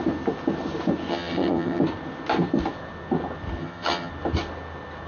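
Hand screwdriver driving a wood screw into a pine nest-box roof: a run of short, irregular creaks and clicks as the screw is turned in, followed by two sharp knocks about four and four and a half seconds in.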